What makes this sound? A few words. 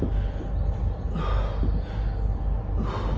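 breathing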